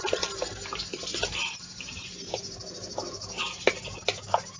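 Heavy cream sloshing inside a sealed glass jam jar shaken hard by hand, a fast rhythmic swishing with scattered knocks, as the cream is churned into butter.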